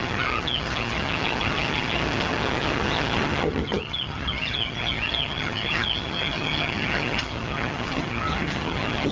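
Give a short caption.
Rural outdoor ambience of many birds chirping in quick repeated calls, with chickens clucking, over a steady background hiss.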